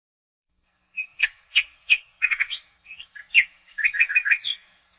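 A bird chirping in short, sharp calls, some single and some in quick runs of three or four, starting about a second in.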